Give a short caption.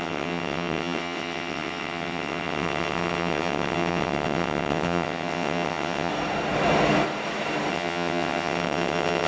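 Union Pacific freight train rolling past.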